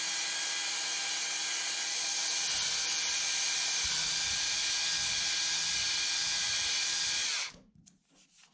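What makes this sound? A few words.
cordless drill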